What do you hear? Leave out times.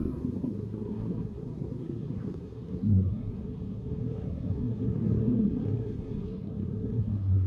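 Motorbike engine revving up and easing off again and again in slow stop-and-go traffic.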